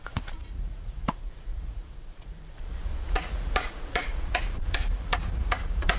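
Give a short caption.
A large handmade field knife with a 20 cm blade and orange G10 handle chopping into wood.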